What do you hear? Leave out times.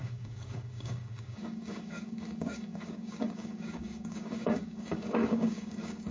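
Hands kneading softened butter into icing sugar in a glass bowl: faint rubbing and squishing.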